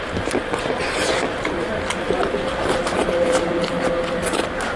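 Bare fingers mixing and squeezing oily curry-soaked rice on a plate, a scattered run of small wet clicks and squishes.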